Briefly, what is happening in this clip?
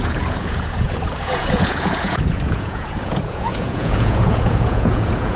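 Wind buffeting the microphone and water rushing and splashing along the hull of a small sailing dinghy under way.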